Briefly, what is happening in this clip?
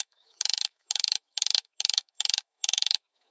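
Carving gouge driven by light mallet taps into a wooden block.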